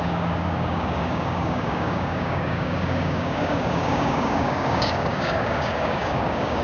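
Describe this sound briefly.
Steady roar of multi-lane interstate traffic, cars and trucks passing below in an even rush of tyre and engine noise, with a low engine hum underneath.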